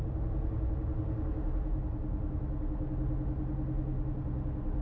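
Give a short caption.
Ferrari California's 4.3-litre V8 running at steady cruising revs over tyre and road noise, its pitch sagging slowly.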